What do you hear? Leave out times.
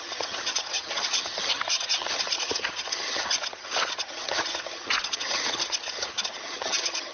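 Footsteps walking along a cracked, weed-grown asphalt track, with small birds chirping in the trees a few times and a couple of low thumps.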